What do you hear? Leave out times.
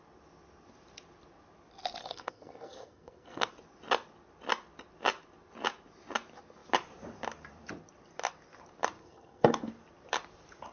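A person chewing and crunching a mouthful of sandfish from the stew.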